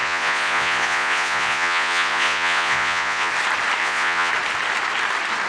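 An audience applauding steadily: a dense, even patter of many hands clapping at the end of a talk.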